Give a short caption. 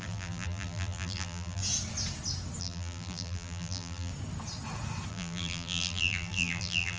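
Weaver birds chirping.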